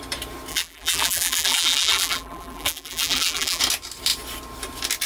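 Knife blade slitting the plastic film over a meat tray. About a second in there is a second and a half of scratchy, crackling rasping. After it come a few light clicks and crinkles as the plastic tray is handled.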